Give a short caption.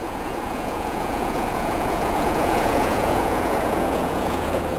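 BR Class 33 diesel locomotive passing close by.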